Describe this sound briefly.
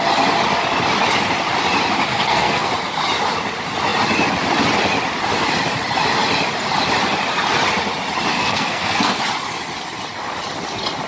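Indian Railways express coaches rushing past at speed, wheels clattering over the rail joints.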